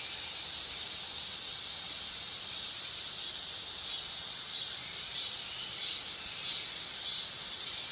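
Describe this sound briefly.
Dog-day cicada (Neotibicen canicularis) singing.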